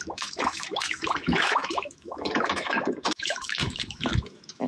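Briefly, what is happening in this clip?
Scattered knocks and rustles of gear being handled.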